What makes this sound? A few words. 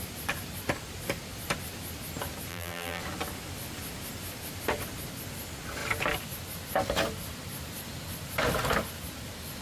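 machete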